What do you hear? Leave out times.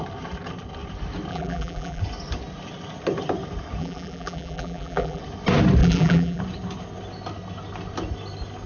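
Whirlpool washing machine's drum motor running with a steady whine in stop-start stretches, as in a wash tumble, with loud heavy knocks from the stones and bricks in the drum.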